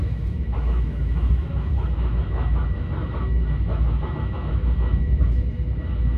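Interior ride noise of a Long Island Rail Road commuter train running at speed through a station: a steady low rumble of wheels on rail, with occasional clicks and a faint steady high whine.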